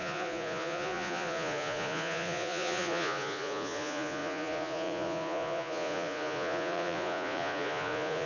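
Small-displacement racing motorcycle engines revving hard, the pitch rising and falling as the riders accelerate, brake and shift through the corners, with a sharp climb in pitch near the end.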